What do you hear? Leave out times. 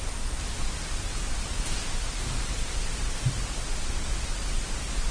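Steady hiss of a digital recorder's night-time field recording, with a low rumble beneath it and a few faint, brief ticks.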